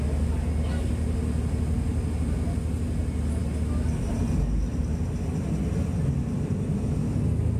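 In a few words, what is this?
bus engine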